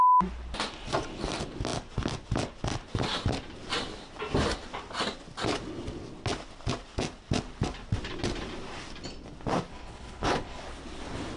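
A half-second bleep tone, then a yellow safety cutter slicing through a mattress's pillow-top fabric and padding: repeated short, sharp cutting and ripping strokes, uneven, about two to three a second.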